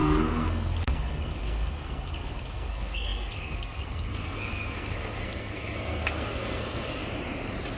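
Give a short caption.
Ferrari Portofino's twin-turbo V8 driving past.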